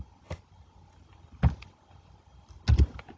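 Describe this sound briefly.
About eight sharp, irregularly spaced clicks from a computer mouse and keyboard.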